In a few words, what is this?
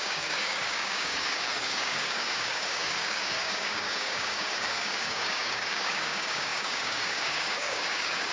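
applause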